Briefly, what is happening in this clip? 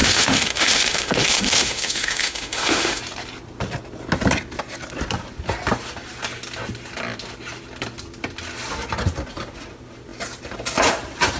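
Cardboard tearing and plastic wrappers crinkling as a glued-in trading card pack is worked loose from a Fruit Roll-Ups box.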